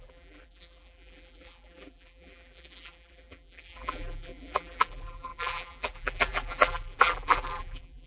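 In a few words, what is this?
spoon scraping frost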